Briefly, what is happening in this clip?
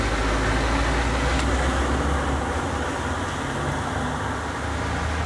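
Heavy rain falling steadily.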